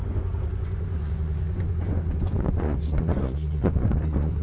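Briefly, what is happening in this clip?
Steady low drone of a vehicle engine.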